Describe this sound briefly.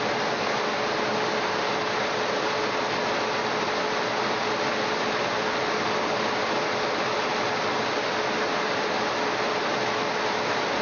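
Laser engraving machine running while it engraves a stone tile: a steady, loud mechanical whir.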